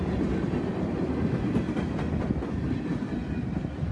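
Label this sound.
freight train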